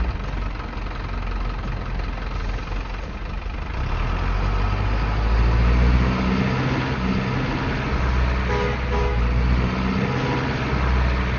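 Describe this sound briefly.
Truck engine sound running with a steady low drone.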